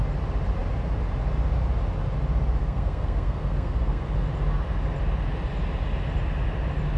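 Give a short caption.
Steady low outdoor rumble.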